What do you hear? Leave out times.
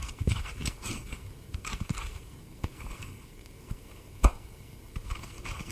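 Pestle grinding and tapping inside a mortar.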